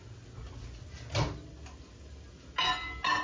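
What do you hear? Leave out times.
Dishes and metal utensils clinking and clattering in a kitchen: scattered sharp knocks.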